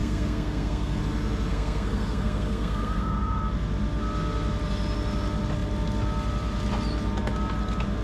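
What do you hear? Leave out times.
Diesel earthmoving machinery running steadily under work, with a reversing alarm beeping repeatedly at a steady pace.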